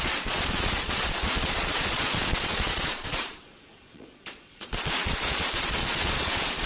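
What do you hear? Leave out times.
Ground fireworks: a spark fountain hisses steadily.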